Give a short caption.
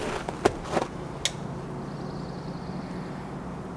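Steady low background hum.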